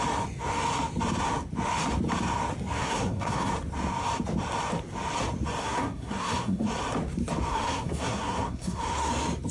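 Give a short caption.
Steel lapping bar with lapping compound being worked back and forth inside the scope rings: repeated gritty rubbing strokes, with metal scraping on metal.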